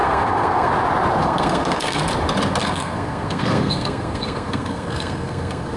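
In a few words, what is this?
vending machine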